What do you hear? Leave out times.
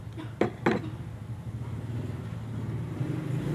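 Sharp metal clicks of pliers against a brass mainspring barrel being worked by hand.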